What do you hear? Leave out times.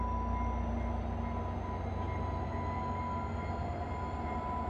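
EMD F40PH-2 diesel-electric locomotive, its turbocharged 16-cylinder EMD 645 engine working as it pulls a six-car passenger train away from the station and passes close by. A steady low rumble runs under a steady high whine.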